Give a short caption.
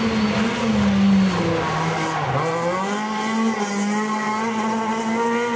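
Rally car engine at high revs.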